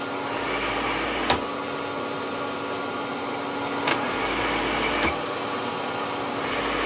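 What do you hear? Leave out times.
Upright vacuum cleaner (Hoover Turbopower 1000) running steadily while a hand holds the brush roll and lets it go several times, with a few sharp knocks. The roll stalls under light pressure because the drive belt is stretched and slips on the motor pulley.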